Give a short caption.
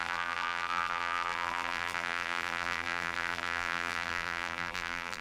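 Arena audience applauding, the clapping slowly fading away.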